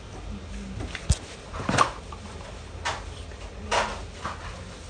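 Hands handling the plastic drain valve assembly of a Toshiba top-load washing machine: a sharp click about a second in, then a few short scrapes and rustles of plastic parts, over a steady low hum.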